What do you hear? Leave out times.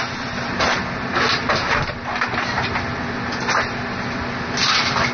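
A handful of short, irregular knocks and scuffs.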